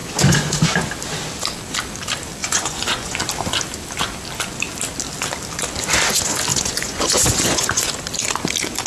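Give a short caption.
Small dog chewing and crunching pizza: faint, irregular clicks and crunches.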